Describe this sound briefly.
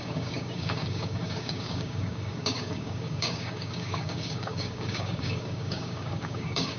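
Fish sarsiado sauce simmering in a pan under a steady low hum, while a metal spatula stirs it and taps sharply against the pan a few times.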